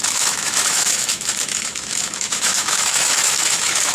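Glassine paper bag crinkling and rustling as a stack of paper doilies is handled inside it, in irregular rustles, loudest near the end.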